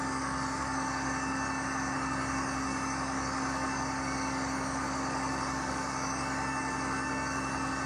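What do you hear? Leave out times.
Caterpillar C7 diesel engine of a Freightliner M2 bucket truck idling steadily while the aerial boom is raised, a constant engine hum with steady tones over it and no change in speed.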